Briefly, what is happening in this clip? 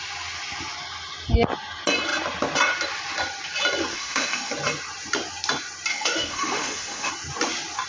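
Chicken pieces sizzling in hot oil in a metal pot.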